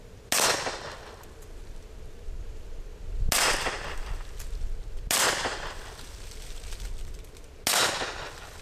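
Walther PPK/S .22 LR pistol firing Aguila Interceptor 40-grain rounds, four single shots spaced two to three seconds apart. Each is a sharp crack with a short ringing tail, the first about half a second in.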